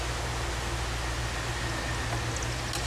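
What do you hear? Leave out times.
Steady outdoor background hiss with a low hum underneath, broken by a few short, sharp clicks.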